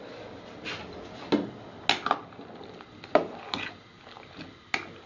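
A spoon stirring turnip slices in a metal pot of boiling water, knocking against the pot in about half a dozen sharp clinks over a low steady hiss.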